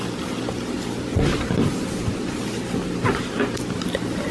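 A few light knocks and rustles from hands handling a crocheted headband on a wooden tabletop, the loudest about one and a half seconds in, over a faint steady hum.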